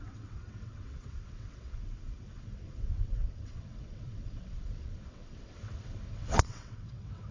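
A golf driver striking a ball off the tee: a single sharp crack about six and a half seconds in, with a brief swish of the swing just before it.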